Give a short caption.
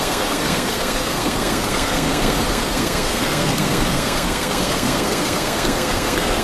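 Heavy rain drumming steadily on a car's roof and windscreen, heard from inside the cabin, with a few brief low rumbles swelling up along the way.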